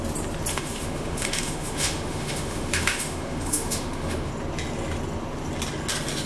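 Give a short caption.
Small mealtime handling noises, a scattering of short clicks and light rattles, over a steady low background hum.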